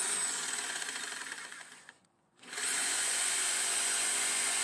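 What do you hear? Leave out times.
Corded Ridgid jigsaw cutting a wooden board in three runs.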